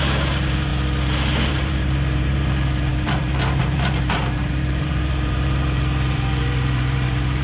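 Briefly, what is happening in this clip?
Diesel engines of a mini excavator and a compact tractor running steadily.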